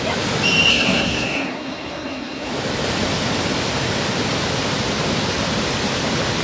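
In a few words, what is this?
waterfall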